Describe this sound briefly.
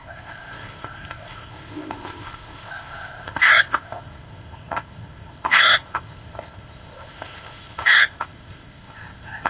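A red junglefowl hen cackling to call the rooster.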